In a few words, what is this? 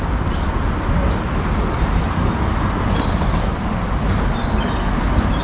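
bird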